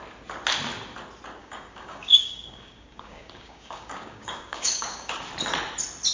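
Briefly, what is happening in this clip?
Table tennis ball being played, a series of faint, sharp ticks off the bats and table.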